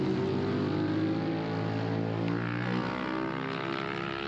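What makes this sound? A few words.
motorcycle engine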